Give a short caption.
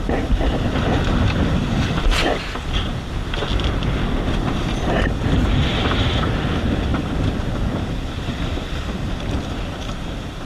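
Wind buffeting the microphone and water sloshing against the hull of a small fishing boat.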